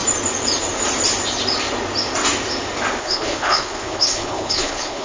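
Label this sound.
bird chicks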